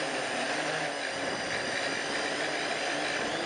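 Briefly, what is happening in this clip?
Drone's electric motors and propellers whining steadily while hovering, heard up close from the drone's own camera.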